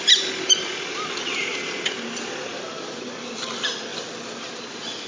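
Baby long-tailed macaque giving two short, high squeaks about half a second apart, followed by a few fainter chirps.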